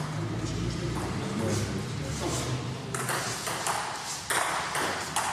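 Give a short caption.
Table tennis ball clicking back and forth off the bats and the table in rallies, with voices alongside.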